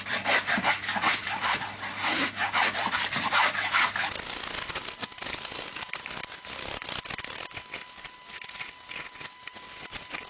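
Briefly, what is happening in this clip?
Small balsa plane shaving a balsa wingtip block in repeated rasping strokes, wood scraping against the blade.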